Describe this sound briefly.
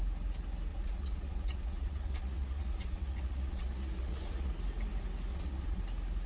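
Truck engine idling steadily, heard from inside the cab, with a few faint clicks of utensils against a steel food container.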